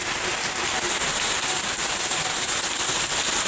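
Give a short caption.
Heavy rain pouring steadily.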